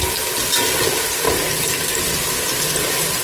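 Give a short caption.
Sliced onions and whole spices sizzling as they fry in oil in a metal pot, with a metal spoon stirring and scraping against the pot now and then.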